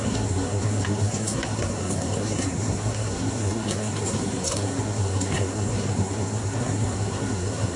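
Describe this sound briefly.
Close-up chewing and biting of a soft burger bun, with small wet mouth clicks scattered through, over a steady low hum.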